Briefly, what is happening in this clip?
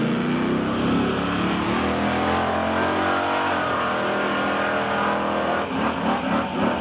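Drag-racing cars' engines revving and accelerating hard down the strip, their pitch rising and falling through the gears, in several clips cut together.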